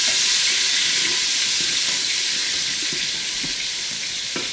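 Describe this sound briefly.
Minced garlic sizzling in the Instant Pot's inner pot on the sauté setting, stirred with a wooden spoon; the steady sizzle eases off gradually.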